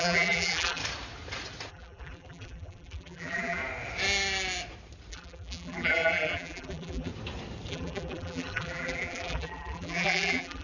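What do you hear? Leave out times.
A flock of sheep bleating while crowded in a pen.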